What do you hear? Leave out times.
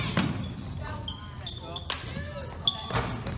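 Basketball dribbled and bouncing on a hardwood gym court during play, with players and spectators calling out.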